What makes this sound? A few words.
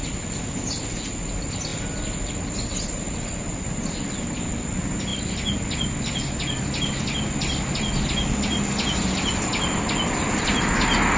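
insects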